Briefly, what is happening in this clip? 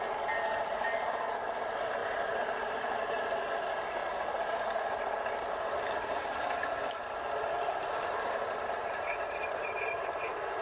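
Garden-scale model train running on its track: a steady whine and rumble from the locomotive's motor and gearing and its wheels on the rails.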